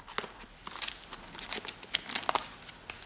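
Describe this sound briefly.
Clear plastic sleeve pages of a ring-binder postcard album being turned by hand, crinkling in a continuous run of irregular, quick rustles and light clicks.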